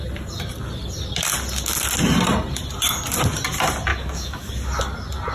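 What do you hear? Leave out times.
Knife slicing a tortilla-wrapped roll on a plastic cutting board.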